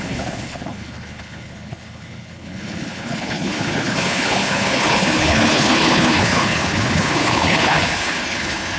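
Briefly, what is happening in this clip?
Jeep Wrangler's engine revving in surges as it churns through a deep mud rut, the revs rising and falling, with a rush of tires and mud on top.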